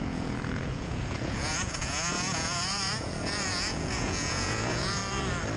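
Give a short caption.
Motocross dirt bike engine heard from the rider's helmet camera, its pitch rising and falling quickly and repeatedly as the throttle is worked through the turns and ruts.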